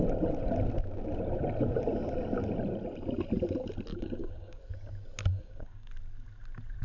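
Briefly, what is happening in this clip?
Muffled rushing of scuba exhaust bubbles and moving water against a GoPro's waterproof housing during an ascent.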